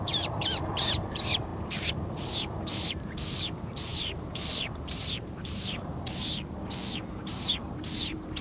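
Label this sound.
bird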